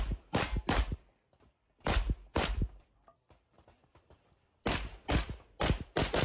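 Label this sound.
gunshot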